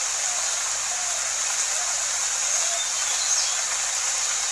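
Steady rain: an even, unbroken hiss of rainfall.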